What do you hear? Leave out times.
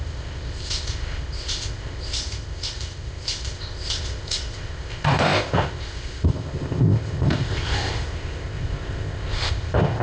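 Grooming scissors snipping a dog's face hair.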